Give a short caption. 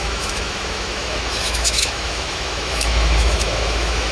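Chef's knife slicing a raw carrot held in the hand, giving irregular sharp clicks as the blade cuts through, over a steady low rumble.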